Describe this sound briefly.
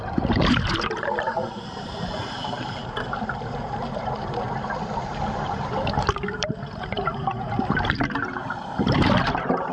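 Scuba diver breathing underwater through a regulator.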